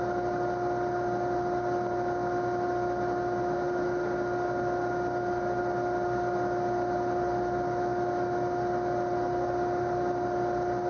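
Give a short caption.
Steady electrical mains hum: an unchanging drone with a pitch and its overtones, at even level throughout.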